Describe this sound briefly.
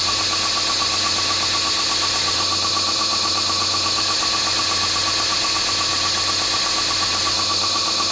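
Belt grinder running steadily with a 120-grit belt while a 6.5 mm twist drill bit, spun by a cordless drill, is ground against the belt's sharp edge to form a 4 mm pilot for a counterbore step drill. It makes a loud, even machine sound with several fixed tones.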